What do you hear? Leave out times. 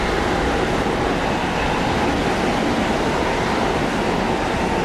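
A train passing close by.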